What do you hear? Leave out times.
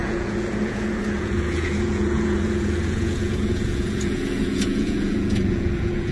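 An engine running steadily with a low hum.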